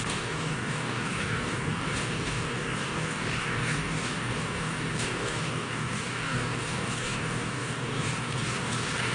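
Knitting needles and yarn as a row of knit stitches is worked: faint, soft clicking and rustling at an even pace.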